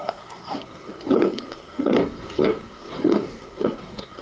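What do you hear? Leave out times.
Dry clay chunks bitten and chewed close to the microphone.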